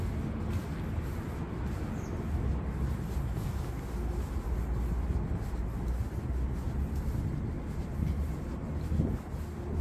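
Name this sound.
traffic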